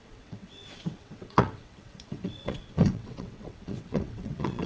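Irregular metallic clicks and knocks of hand tools and parts as a brake hydroboost unit is fitted and bolted to the firewall, several sharp knocks about a second apart. A short high chirp repeats three times or so, about every second and a half.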